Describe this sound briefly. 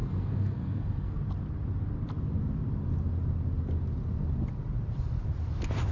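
Steady low rumble of road traffic on the bridge overhead, its pitch drifting as vehicles pass, with a few sharp clicks from handling gear.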